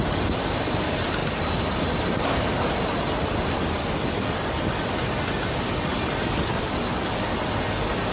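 Steady wind and rolling noise from a bicycle moving along a paved path, with a constant thin high whine and a few faint clicks.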